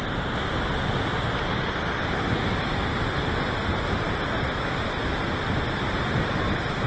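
Niagara Falls' water pouring into the gorge below: a steady, even rushing noise across all pitches.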